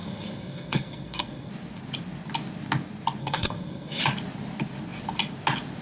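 Irregular clicks and taps of a computer keyboard and mouse, about a dozen scattered strokes with a quick cluster of sharper clicks midway and another near the end.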